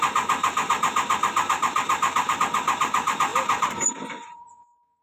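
Komatsu PC200-8 excavator's six-cylinder common-rail diesel being cranked by its starter: an even chugging of about eight pulses a second over the starter's whine, without the engine catching, stopping suddenly about four seconds in. This is the engine that will not run unless primed with petrol, with a rail-pressure-low fault logged.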